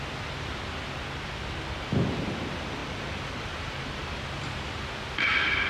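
Steady hiss of room noise, with a dull thud about two seconds in and a sharp metallic clink that rings on briefly near the end, as a loaded barbell with bumper plates is handled on the gym floor.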